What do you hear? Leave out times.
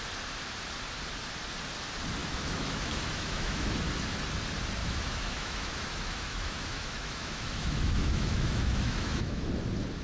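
Steady heavy rain with thunder rumbling low several times.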